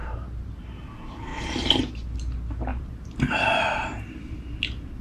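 A person slurping broth and noodles from a paper cup of instant ramen and chewing, with a couple of louder slurps and small clicks.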